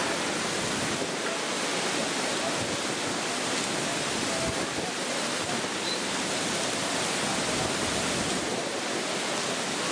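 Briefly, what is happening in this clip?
Steady, even rushing noise with no distinct calls or knocks.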